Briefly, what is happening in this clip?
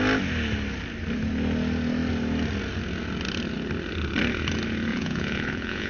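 Race quad (ATV) engine heard from on board.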